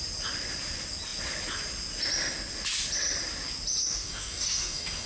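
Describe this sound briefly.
Rainforest insects trilling steadily at a high pitch.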